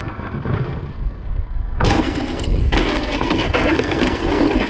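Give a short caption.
Downhill mountain bike ridden fast over a dry, rocky dirt trail: tyres crunching over gravel and stones, with the bike rattling in many sharp clicks.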